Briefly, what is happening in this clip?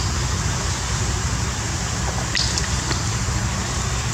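Outdoor ambience.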